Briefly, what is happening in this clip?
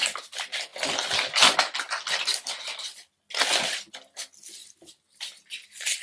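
Paper absorbent pad rustling and crinkling as it is unfolded and laid out.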